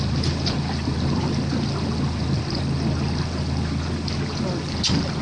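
Steady low hum of a boat's motor idling. About four and a half seconds in, one short sharp knock stands out over it.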